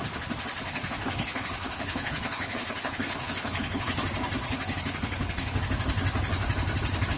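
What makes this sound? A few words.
tractor engine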